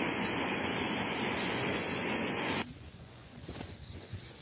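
Pressure cooker letting off steam through its weight valve: a loud, steady hiss of its whistle, the sign that the rice inside is at pressure. It cuts off abruptly about three seconds in, leaving faint crackling of a wood fire.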